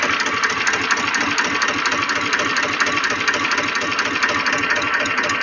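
TAFE 25 DI tractor's two-cylinder diesel engine idling steadily with an even, regular beat, freshly started and running smoothly, which the seller calls a very good sound.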